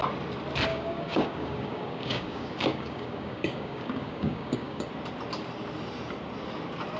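Metal fork clinking and scraping against a dinner plate while eating: several sharp clinks in the first three seconds, the loudest a little over a second in, then fewer and softer ones.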